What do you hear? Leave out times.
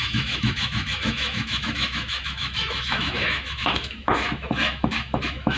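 Red wax crayon scribbled hard back and forth on paper, a fast run of scratchy rubbing strokes with a couple of brief pauses.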